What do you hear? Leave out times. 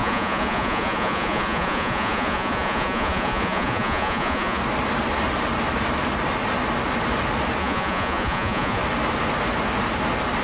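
Steady rush of compressed air from a spray gun spraying Cerakote onto a wooden rifle stock, over the even drone of the spray booth's air, with a faint low hum.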